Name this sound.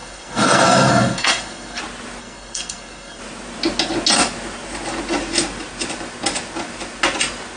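screws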